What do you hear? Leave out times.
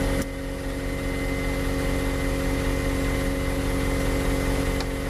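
An engine running steadily at a constant speed, an unchanging hum with no revving.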